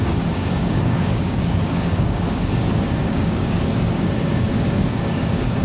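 1969 Stamas Americana cabin cruiser under way at speed: a steady engine drone mixed with wind buffeting the microphone and the rush of the wake.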